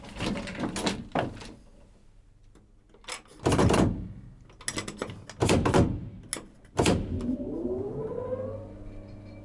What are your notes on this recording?
The same elevator from ground floor to 5th floor